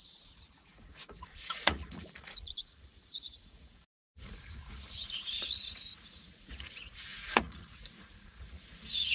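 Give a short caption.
Hand siphon pump drawing old gasoline from a fuel tank.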